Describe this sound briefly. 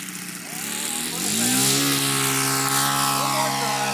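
Saito 100 four-stroke glow engine of a large RC model airplane in flight.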